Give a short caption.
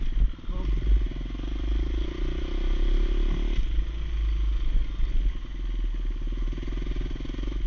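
Dirt bike engine heard from on board while riding a trail.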